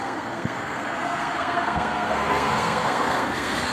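Distant jet airliner engines: a steady rushing roar with a faint whine, growing louder about halfway through.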